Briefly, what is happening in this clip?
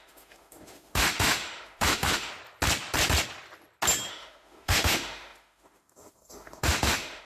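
Pistol-caliber carbine fired rapidly during a practical-shooting stage run: about two dozen sharp shots, mostly in quick pairs, with short pauses as the shooter moves between positions.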